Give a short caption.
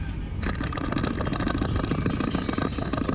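Rolling bicycle ride heard from the bike: a steady rumble of wind and tyre noise on the path.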